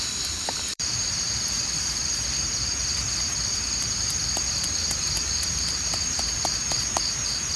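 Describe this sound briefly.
Night insects chirping in a steady, high-pitched, fast-pulsing chorus.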